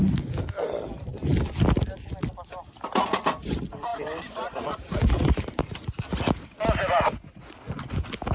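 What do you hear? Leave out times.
A person crying out in high, wavering, wordless cries while speeding down a zipline, over a rushing noise.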